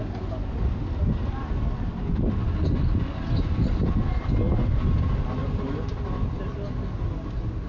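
Wind buffeting an action-camera microphone in uneven low gusts, loudest about two and a half and four and a half seconds in.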